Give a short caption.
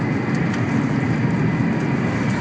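Steady rumble and rush of an N700-series Shinkansen running at speed, heard inside the passenger cabin.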